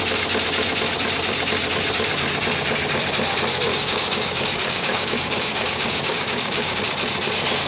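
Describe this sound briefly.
Small live-steam model engine running with a rapid, even beat over a steady hiss of steam.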